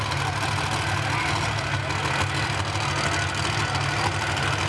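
Monster truck engines idling with a steady deep rumble.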